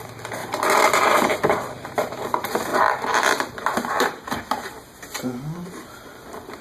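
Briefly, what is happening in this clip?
Cardboard laptop packaging being handled: scattered taps, clicks and short rustles as boxes and lids are moved.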